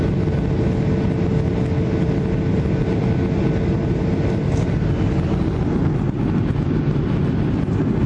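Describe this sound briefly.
Steady cabin roar inside a Boeing 737-800 on approach to land: the CFM56 engines and the airflow over the fuselage.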